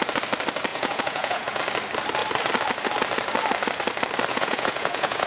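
Many paintball markers firing in rapid, overlapping volleys, a dense continuous crackle of pops.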